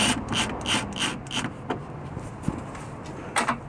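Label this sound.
cordless drill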